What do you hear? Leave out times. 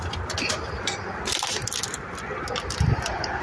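Footsteps through dry twigs, brush and flood debris: irregular crackles and snaps, with a few sharper cracks spread through.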